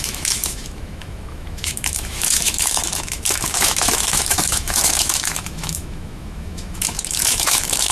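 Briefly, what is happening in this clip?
Plastic wrapping and cardboard packaging of a model kit being handled and unpacked, crinkling and rustling.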